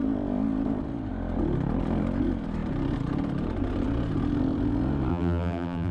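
Dirt bike engine running hard on a trail, its note rising and falling with the throttle. It drops away sharply at the very end.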